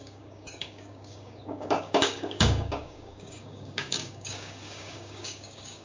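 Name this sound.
cookware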